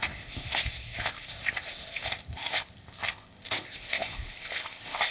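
Light-jigging fishing reel being cranked against a hooked fish on a bent rod: irregular clicks and crackles from the reel and handling, with short spells of hiss about two seconds in and near the end.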